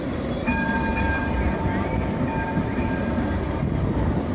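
Bombardier Flexity 2 tram passing close by on street track, with a steady rumble of wheels on rail. A steady high whine comes in about a second in and holds for about three seconds.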